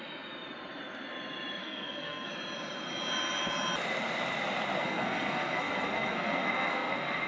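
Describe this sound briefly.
Twin turbofan engines of a Sukhoi Su-34 on landing: a jet whine that grows steadily louder as the aircraft comes in, its high tones sliding slowly down in pitch.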